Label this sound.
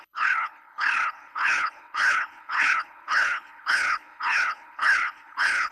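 crow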